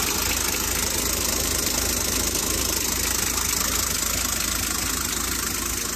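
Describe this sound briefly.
Scattered knocks and clicks.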